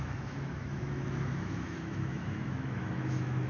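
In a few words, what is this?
mechanical drone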